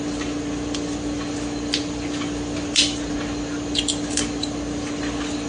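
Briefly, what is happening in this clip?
Fingers opening supplement capsules and rubbing the powder out over bowls of dry cat food: a few sharp clicks, two of them louder, and scattered faint ticks over a steady low hum.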